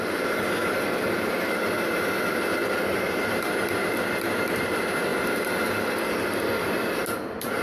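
Homemade 12 V vacuum cleaner driven by a 385 DC motor, running with a steady rush of air and a high motor whine. The motor is switched to reverse, so the fan is blowing the collected paper bits back out. About a second before the end it dips briefly and picks up again.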